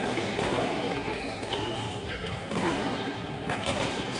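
Badminton rackets striking shuttlecocks, a handful of sharp hits about a second apart, with sneakers squeaking briefly on the court floor.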